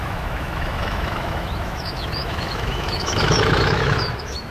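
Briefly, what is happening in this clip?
English Electric V12 diesel engine of a Class 37 locomotive working hard as it approaches with a train, a deep heavy rumble whose loudness swells and dips several times.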